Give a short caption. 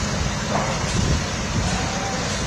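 Wind buffeting the microphone: an uneven low noise.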